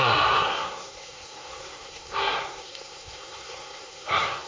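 A hiker's loud voiced sigh, falling in pitch, followed by two shorter heavy breaths about two seconds apart.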